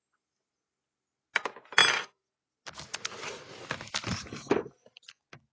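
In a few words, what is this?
spoon stirring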